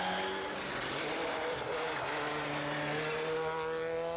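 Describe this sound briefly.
Rally car engines at full throttle passing on a stage.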